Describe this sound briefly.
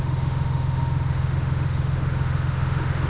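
A farm machine's engine running steadily at an even speed, with a faint steady whine above the engine note.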